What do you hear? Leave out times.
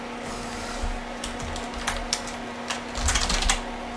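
Computer keyboard typing.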